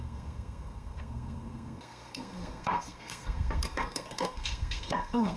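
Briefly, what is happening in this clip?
Tableware handling: a plate and utensils knock now and then.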